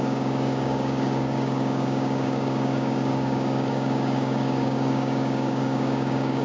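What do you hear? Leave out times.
Cirrus SR22's six-cylinder piston engine and propeller running steadily, an even drone that holds one pitch throughout.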